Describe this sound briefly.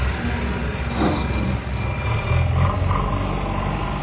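Heavy diesel engines of a JCB backhoe loader and farm tractors running and revving. The low engine note jumps abruptly in pitch and level several times.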